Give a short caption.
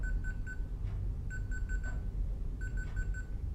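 Touch-key beeps from an MCOHome GM7H touchscreen thermostat as its up key is tapped repeatedly to step a setting: short, identical high beeps in quick runs of three or four, four runs in all.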